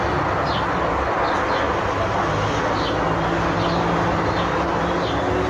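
A small bird chirping repeatedly, with short high downward chirps about once a second, over a steady rushing hiss.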